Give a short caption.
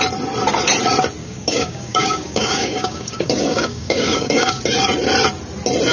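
Fenugreek seeds, cumin seeds and asafoetida sizzling in hot oil in a metal kadhai, while a steel ladle stirs them and scrapes the pan in repeated uneven strokes. This is the spices being roasted for the tempering (tadka).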